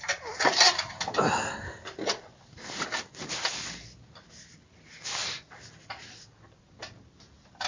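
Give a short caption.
Handling noise from a tripod projector screen and its white case: irregular clicks, clinks and knocks of metal and plastic parts as the case.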